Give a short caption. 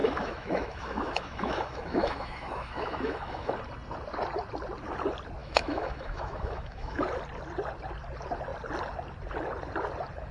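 Small lake waves lapping and splashing irregularly against a gravel shore, over a steady low rumble of wind on the microphone.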